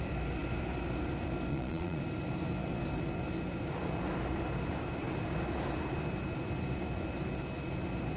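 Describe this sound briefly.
CNC foam cutting machine running as its knife head cuts a thick foam sheet: a steady machine drone with a low hum and a few thin, steady high whines.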